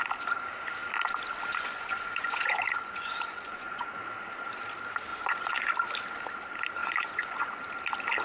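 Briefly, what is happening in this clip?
Sea water sloshing and splashing around a camera held at the surface by a swimmer: many short, irregular splashes over a steady high whine.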